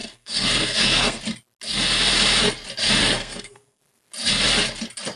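Industrial single-needle lockstitch sewing machine stitching through gathered ruffle fabric in four short runs, stopping briefly between each one.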